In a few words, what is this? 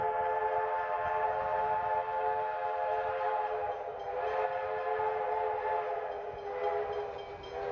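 train whistle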